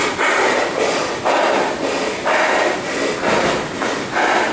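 A person breathing hard from exertion, short puffs about once a second.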